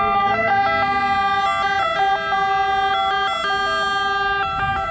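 Several two-tone emergency-vehicle sirens sounding at once, loud. Each switches back and forth between a high and a low note at its own pace, so the notes overlap out of step.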